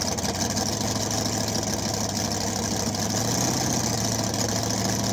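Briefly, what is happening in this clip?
Nitrous Fox-body Mustang drag car's engine running steadily in the lane.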